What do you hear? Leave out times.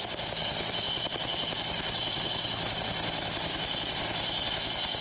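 Helicopter coming in to land, its turbine and rotor running steadily and loudly.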